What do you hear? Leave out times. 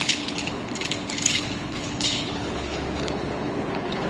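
Metal carabiners clinking and their gates clicking as climbing hardware is unclipped and handled, in scattered irregular clicks over a steady low hum.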